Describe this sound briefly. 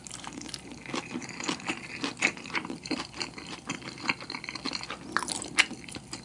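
Close-up chewing and crunching of a mouthful of green-leaf wrap with pollock roe, with many sharp, wet mouth clicks that come thick and irregular throughout.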